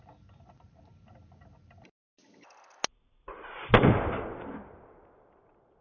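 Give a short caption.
Air rifle shots striking steel reactive targets.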